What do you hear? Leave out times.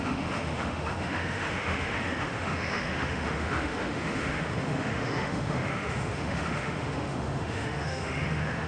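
Animal calls in a run of rapid pulses, with short high falling bird chirps a few times.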